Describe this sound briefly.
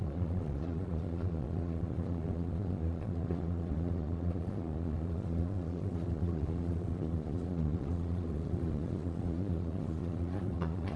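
Long deep-station escalator running while being ridden: a steady low rumble of the moving steps and drive machinery, with a few faint clicks.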